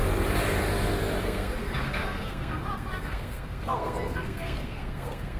Lianyun St., Zhongzheng Dist., Taipei City - Around the corner